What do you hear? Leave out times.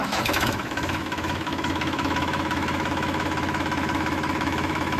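An engine running steadily with a low pulsing rumble, in two long stretches.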